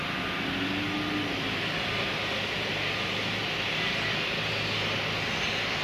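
Airbus A321 jet airliner on final approach with landing gear down, its engines a steady, continuous jet rumble.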